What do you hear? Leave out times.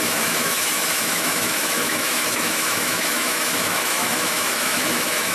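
Wok cooking at a street-food stall: steady hissing and sizzling with scattered sharp metal clinks.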